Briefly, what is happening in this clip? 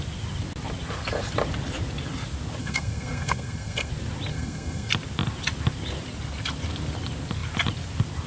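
A man chewing grilled fish, making irregular mouth clicks and smacks over a steady low background hum.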